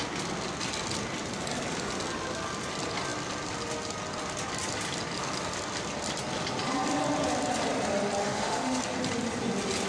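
Loaded metal shopping trolley being pushed across a tiled floor: a steady rattle from its wheels and wire basket.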